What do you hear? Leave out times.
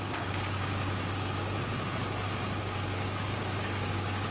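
JCB 3DX backhoe loader's diesel engine running steadily as the machine works at demolishing a building.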